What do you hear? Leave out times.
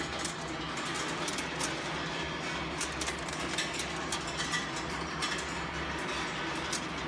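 Steel-ball skew rolling mill running: a steady heavy machine hum with rapid, irregular metallic clicks and knocks of steel balls.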